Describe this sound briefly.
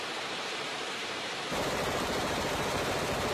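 Belt-fed light machine gun firing continuously in long sustained strings, so fast the shots run together into one unbroken noise. This is sustained fire heavy enough to heat the barrel red-hot.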